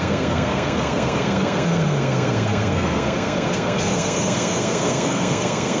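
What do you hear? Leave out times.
Steady rumble and hum inside a BKM 32100D trolleybus.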